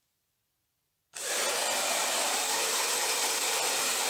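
Handheld hair dryer blowing steadily, drying wet hair; it starts abruptly just over a second in.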